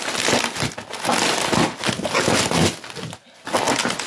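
Large sheet of plastic bubble wrap crinkling and rustling as it is handled and pulled off during unwrapping, with a brief pause a little over three seconds in.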